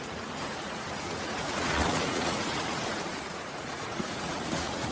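A steady, even rushing noise with no tune or voice, swelling a little about two seconds in.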